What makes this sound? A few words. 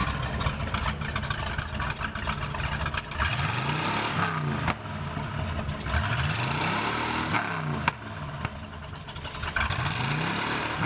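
car engine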